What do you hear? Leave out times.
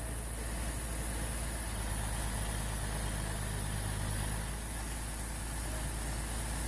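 Engine of a truck-mounted water-well drilling rig running steadily, its low hum shifting a few times.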